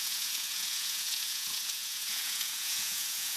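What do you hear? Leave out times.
Chef's knife dicing tomato on a wooden cutting board.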